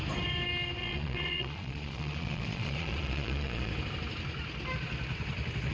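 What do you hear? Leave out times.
Steady engine and road rumble of slow city traffic, heard from inside a car.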